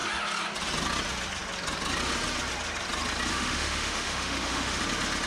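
Freshly overhauled VMZ T-28 tractor diesel engine starting suddenly, picking up about a second in and settling into a steady run.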